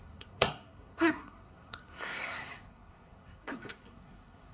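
Sharp snapping pops of a round strawberry gummy candy being bitten at the mouth: three sudden snaps, the loudest about half a second in, with a breath between them.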